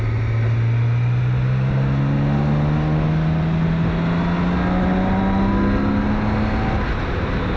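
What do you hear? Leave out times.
BMW K1600 GTL's inline-six engine running at a steady low note under a rush of wind and road noise.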